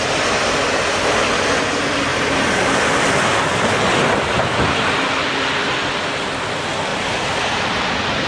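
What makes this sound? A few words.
traffic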